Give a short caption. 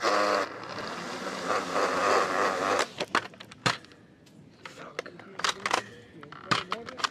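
A battery-powered plastic toy sounding after its red button is pressed.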